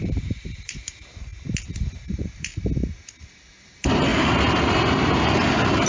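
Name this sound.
propane torch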